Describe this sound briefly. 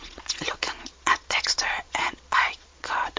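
Close-miked gum chewing: many quick, wet mouth clicks and smacks, mixed with soft whispered talk.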